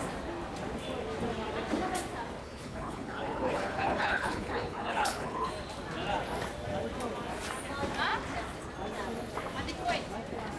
Dubai International Airport (DXB) - Avari Dubai Hotel - Al Rigga Rd - Dubai - United Arab Emirates - DXB Outside Duty Free
I thought I'd capture the the ambience as I won't be hearing this place for a year.
D 64 - Dubai - United Arab Emirates, 30 December 2011